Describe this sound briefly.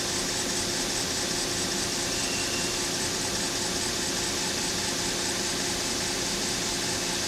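Indelac LA7B-12 multi-turn electric actuator running steadily, its motor and gearing giving an even hum with a constant tone as it turns the valve stem to stroke the valve open.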